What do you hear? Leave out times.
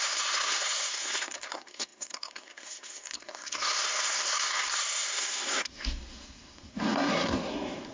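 A drill press boring into a wooden board, in two bouts.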